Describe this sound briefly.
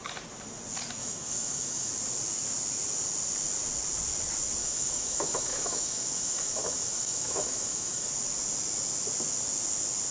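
A few sharp metallic clicks from handling the Winchester 1895 lever-action rifle.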